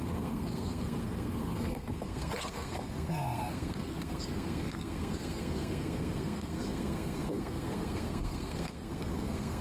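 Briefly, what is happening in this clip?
Steady low noise of a small fishing boat on calm water.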